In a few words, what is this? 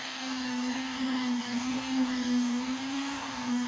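concrete vibrator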